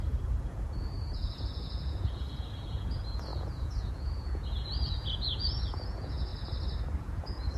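A small songbird singing short, high, trilling phrases, about three songs a few seconds apart, over a faint, steady low rumble.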